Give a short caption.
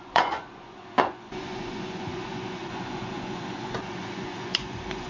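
Chicken breast strips sizzling as they fry in a pan.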